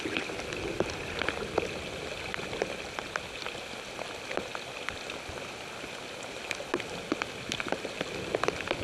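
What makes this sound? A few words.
water drip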